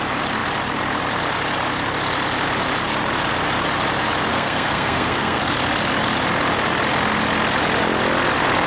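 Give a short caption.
Rotec radial engine and propeller of a Sopwith Pup replica running on the ground.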